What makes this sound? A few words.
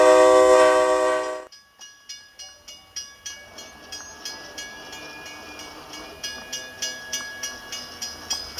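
crossing bell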